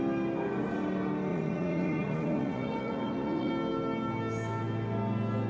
Altamura BA, Italie - a wedding ceremony
a wedding ceremony in the cathedral of Altamura